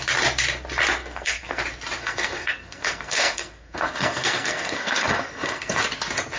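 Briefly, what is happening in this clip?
Packaging of a headband being opened and handled by hand: an irregular run of crackles and rustles.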